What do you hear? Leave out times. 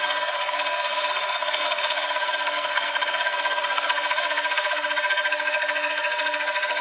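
CNC router spindle running and cutting through 40 mm MDF: a steady, unbroken whine made of several held tones over a hiss of cutting and dust extraction.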